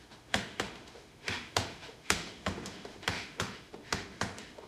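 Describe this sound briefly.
Punches from Rival RB5 leather bag mitts landing on a hanging heavy bag.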